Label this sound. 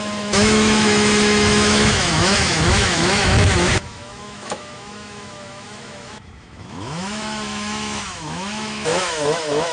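chainsaw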